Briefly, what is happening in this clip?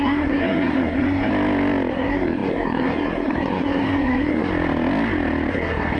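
Kawasaki KX450F dirt bike's single-cylinder four-stroke engine running under way, its revs rising and falling with the throttle.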